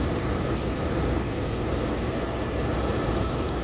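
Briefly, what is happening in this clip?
Helicopter in flight heard from inside the cabin: a steady engine whine over a low rotor drone.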